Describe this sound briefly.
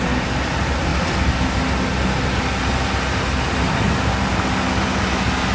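Broce RJ300 four-wheel road broom running steadily as it drives, an even engine hum under a broad rushing noise.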